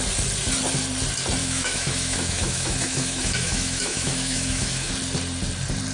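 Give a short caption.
Onion, tomato and curry leaves sizzling in oil in an aluminium pressure cooker, stirred with a spatula that clicks and scrapes against the pot.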